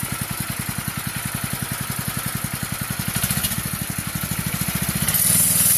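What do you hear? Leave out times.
Small single-cylinder 196cc mini bike engine idling with even firing pulses.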